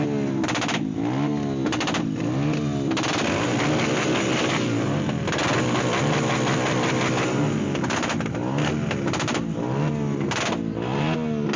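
Motorcycle engine revved hard again and again, the pitch rising and falling with each blip, with sharp exhaust pops and bangs ('pataka' backfire shots) crackling between the revs. The sound cuts out for an instant near the end.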